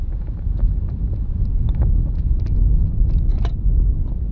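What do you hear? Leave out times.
Wind buffeting the microphone in a steady low rumble, with a few sharp clicks.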